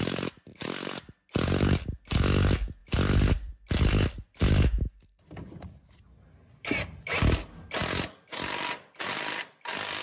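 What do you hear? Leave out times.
A hand tool worked in quick repeated strokes during the shock absorber job. Faint rapid clicking comes first.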